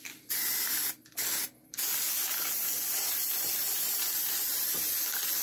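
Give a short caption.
Aerosol spray-paint can hissing as black paint is sprayed: a run of short bursts.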